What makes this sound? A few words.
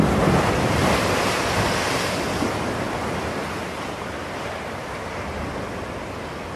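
ocean waves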